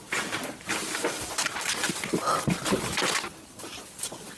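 Adhesive tape and paper handled on a tabletop: irregular crackles and rustles, a few sharper ones, thinning out to faint ticks near the end.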